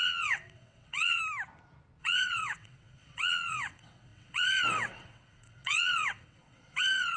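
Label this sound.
cat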